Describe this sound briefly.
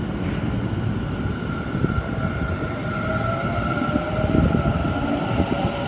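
Tobu 50000-series electric train starting from the platform over a steady low rumble.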